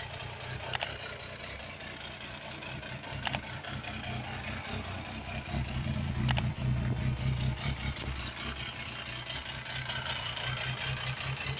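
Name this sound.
motorcycle engine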